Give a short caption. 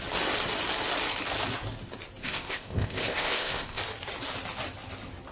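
Plastic packet of water crackers crinkling as it is handled.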